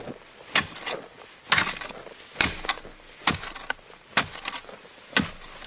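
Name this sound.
wood chopping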